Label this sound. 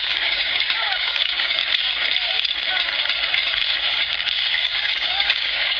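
kiosk speaker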